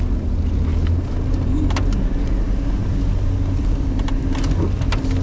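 Jeep Cherokee XJ's engine running steadily at low trail speed, a constant low drone, with a few short knocks and rattles from the rough dirt track.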